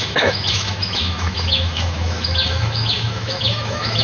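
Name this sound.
bird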